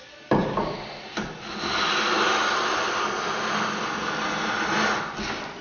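A knock about half a second in, then one long, steady stroke of a No. 7 jointer plane, about three seconds long, along the edge of a wooden cabinet door, its iron shaving the edge.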